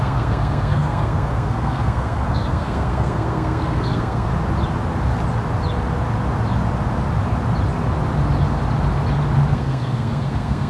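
Outdoor ambience: a steady low hum under a soft, even rushing, with faint short high bird chirps scattered through it.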